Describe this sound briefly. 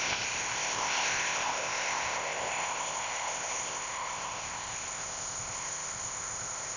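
Tigerair Taiwan Airbus A320 jet airliner on approach to land, its engines giving a loud rushing noise with a steady whine.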